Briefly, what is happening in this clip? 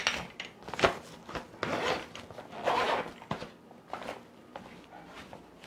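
Spice jars being handled and set down on a counter: a series of short rattling and scraping handling sounds.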